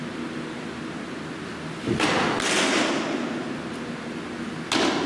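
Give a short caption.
A fastpitch softball fastball smacks into a catcher's mitt with a sharp pop, echoing in a large indoor hall.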